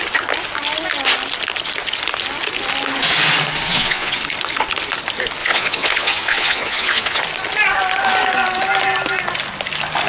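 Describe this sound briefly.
Small pigs rooting in the dirt close to the fence.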